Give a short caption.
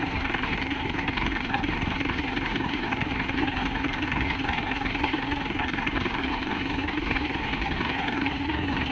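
Tractor diesel engine running steadily, its radiator fan drawing air through a radiator just cleared of packed straw that had made the engine overheat.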